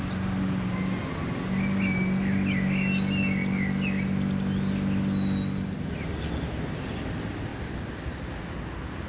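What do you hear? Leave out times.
Outdoor ambience: small birds chirping now and then.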